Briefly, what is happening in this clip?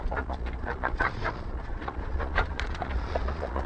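Several chickens clucking, a quick scatter of short clucks overlapping one another.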